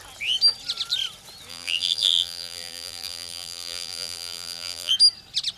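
Birds calling: sharp, high chirps and rising whistled notes in four short bursts, loudest right at the start and again near the end.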